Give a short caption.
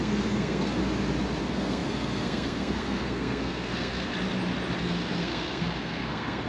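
Steady road traffic noise from a nearby street.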